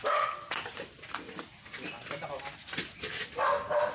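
A dog barking twice: two short calls, one just after the start and one near the end, with a few light clicks in between.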